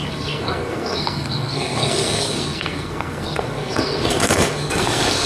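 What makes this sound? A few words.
bird wings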